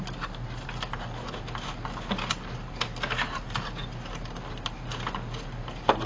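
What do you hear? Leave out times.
Scattered, irregular small clicks and taps of hands working plastic parts and wires: wires pressed back under their tabs and the circuit board being fitted into the grey plastic housing of an MEI VN series bill validator.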